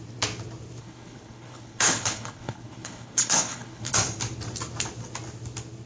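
Plastic screen bezel of an HP ENVY dv6 laptop being pried off by hand, its plastic retaining clips snapping loose in a series of sharp clicks, the loudest about two and three and a half seconds in.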